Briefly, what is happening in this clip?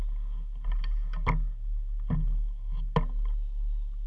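Steady low rumble and hum with several sharp knocks scattered through it.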